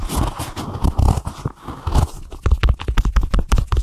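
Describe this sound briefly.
Toilet brush bristles scratched rapidly against the blanket right next to the microphone, a dense run of scratching strokes.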